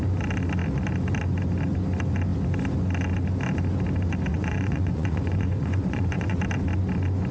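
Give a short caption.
Motorboat engine running steadily at cruising speed, a constant low hum, with water rushing and splashing along the hull.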